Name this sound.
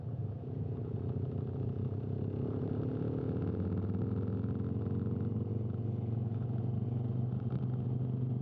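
motorcycle engine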